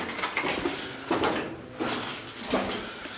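Footsteps crunching on loose gravel and rock rubble at a steady walking pace, about five steps.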